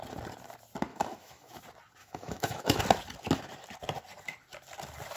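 Trading card box and foil packs being handled and opened by hand: packaging crinkling and tearing, with an irregular run of light cardboard knocks and taps.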